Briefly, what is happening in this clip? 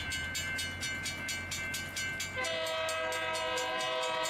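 Loram rail grinder's horn sounding the grade-crossing signal: two long blasts, a short one and a final long one, over a diesel engine's rumble and the steady ringing of crossing bells.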